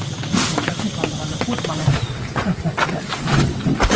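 Irregular crackling and rustling of dry leaf litter, twigs and grass thatch as people walk through it carrying bundles of thatch panels, with faint voices in the background. A loud close rustle of thatch comes right at the end.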